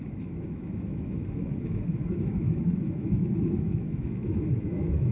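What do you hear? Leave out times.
Steady low rumble of a Ryanair Boeing 737's jet engines and airflow, heard inside the passenger cabin as the airliner climbs after take-off.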